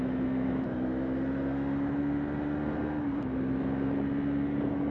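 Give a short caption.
Motorcycle engine running at a steady cruise under wind rush.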